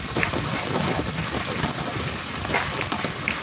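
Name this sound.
burning fuse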